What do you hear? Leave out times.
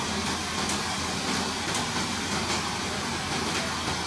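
Steady low hum of an idling car, heard from inside the cabin with the driver's window open.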